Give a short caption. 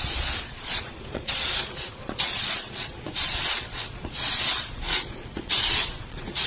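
Rice grains swishing across a round woven bamboo winnowing tray (tampah) as it is tossed to clean the rice.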